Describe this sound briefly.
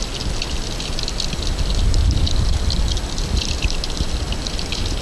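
Underwater ambience over a rocky reef: a dense, irregular crackle of tiny clicks.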